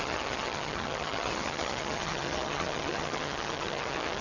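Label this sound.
ocean waves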